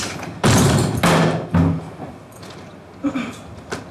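A stage-set door slammed shut: a loud bang a little over half a second in, followed by a second loud sound about half a second later.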